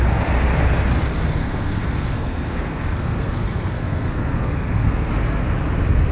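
Steady street traffic noise: a continuous low rumble with hiss from cars and a bus running close by.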